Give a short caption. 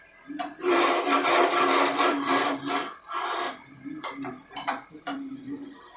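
Wood lathe spinning a wooden spindle while a hand-held turning tool cuts into it.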